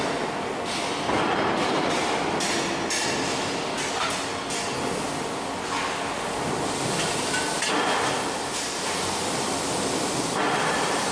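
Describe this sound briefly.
Stamped steel parts being loaded and clamped into a robot welding fixture.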